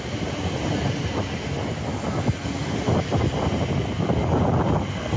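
Elizabeth line Class 345 electric multiple unit running alongside the platform as it pulls in, its wheels clattering over the rail joints in a steady dense rumble.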